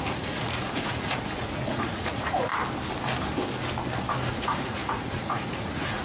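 Samoyed puppies nursing: a faint run of small wet clicks and smacks from suckling, with one short squeak that falls in pitch a little under three seconds in and a few tiny squeaks after it.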